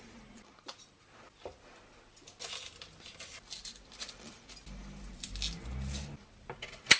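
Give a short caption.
Kitchen food-prep sounds: a knife tapping and scraping on a cutting board and garlic cloves and vegetables knocking into a ceramic baking dish, in scattered clicks and knocks.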